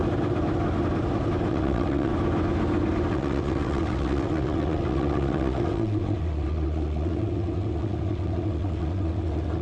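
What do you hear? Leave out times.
Square-body Chevy mud truck's engine at wide-open throttle pulling through a mud pit, heard from inside the cab.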